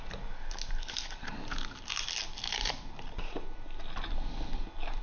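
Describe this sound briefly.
Crisp roasted nori seaweed crackling and tearing as it is bitten and chewed around a mouthful of rice.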